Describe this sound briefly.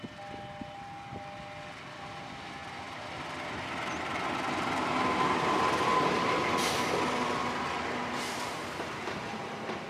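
Diesel-hauled passenger train passing.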